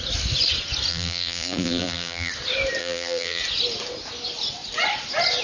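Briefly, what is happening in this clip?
Small birds chirping in the background, many short repeated chirps.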